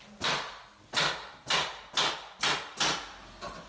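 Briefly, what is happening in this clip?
Hammering.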